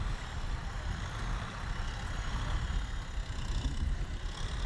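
Kubota M6040SU tractor's diesel engine running steadily under load, with a low pulsing rumble, as the tractor pulls a rear cultivator through deep mud.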